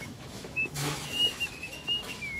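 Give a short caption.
Someone whistling a quick run of short high notes at nearly one pitch.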